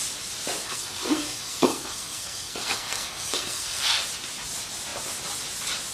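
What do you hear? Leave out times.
Cloth wiping a countertop in quick rubbing strokes, with a few sharp knocks as things on it are moved.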